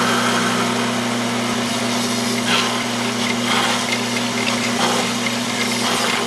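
Bandsaw running with a steady motor hum, its blade cutting short kerfs into a wooden block, with a brief faint cutting hiss a few times.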